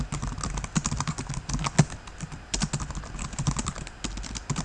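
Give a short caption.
Typing on a computer keyboard: quick, irregular keystrokes.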